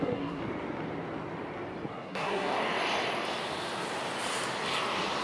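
Jet engine noise of an Airbus A321 (CFM56 engines) climbing away after takeoff. About two seconds in, it cuts abruptly to a louder, hissier jet sound from a second Airbus A321 (IAE V2500 engines) moving along the runway.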